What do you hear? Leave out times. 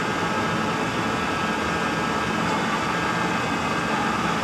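A steady mechanical drone with faint steady whining tones, unchanging throughout.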